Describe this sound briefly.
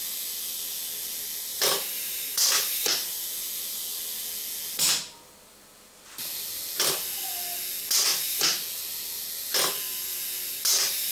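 Pneumatic repeat timer circuit cycling: a steady hiss of air.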